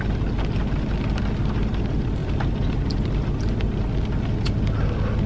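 Rain on a car, heard from inside the cabin: a steady low rumble with scattered light taps of drops.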